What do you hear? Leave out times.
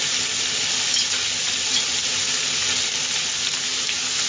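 Thin slices of beef belly sizzling steadily in a hot frying pan as their fat renders out.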